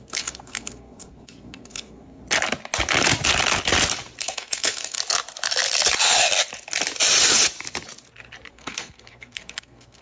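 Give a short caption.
Close-up unboxing handling sounds: plastic packaging and film being torn and crinkled in bursts, with scattered sharp clicks and taps from a phone and its clear plastic case being handled.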